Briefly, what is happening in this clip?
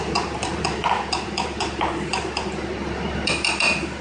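A stirrer clinking against the inside of a glass bowl while salt is stirred into water.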